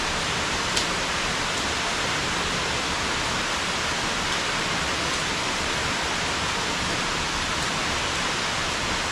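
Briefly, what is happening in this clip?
Steady summer rain falling, an even hiss, with a few faint sharp ticks.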